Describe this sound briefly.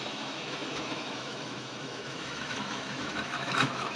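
Electric motor of a 1950s Tri-ang model locomotive whirring as it runs off the turntable onto the track, growing slowly quieter.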